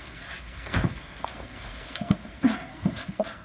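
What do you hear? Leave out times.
Sharpie felt-tip marker writing on a sheet of paper.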